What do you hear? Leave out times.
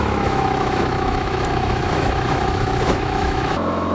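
Mercury outboard motor running under way.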